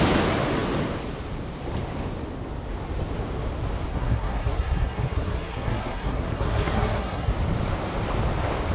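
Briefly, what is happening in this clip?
Small ocean waves breaking and washing up the sand.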